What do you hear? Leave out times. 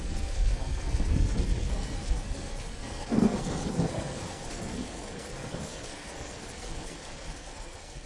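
Thunderstorm.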